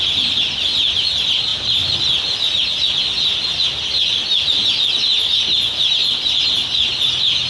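Hundreds of day-old broiler chicks peeping together: a dense, continuous chorus of high-pitched, short falling cheeps.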